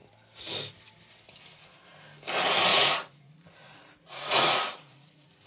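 A woman sneezing twice with a head cold, two loud sneezes about a second and a half apart, the first about two and a half seconds in and the second near five. A shorter, quieter burst comes about half a second in, before them.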